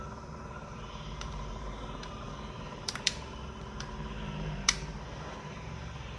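A few sharp plastic clicks from a Nokia feature phone's housing being pried open by hand, a close pair about three seconds in and a louder single click about a second and a half later, over a steady low hum.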